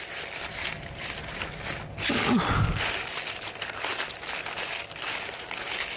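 Swiss chard leaves rustling and crinkling as a hand pushes through the plant and pulls stalks off, with a louder crunch about two seconds in.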